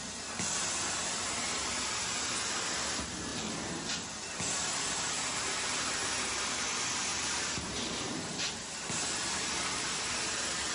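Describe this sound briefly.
Hot-water extraction carpet-cleaning wand spraying and sucking water out of the carpet with a loud, steady hiss.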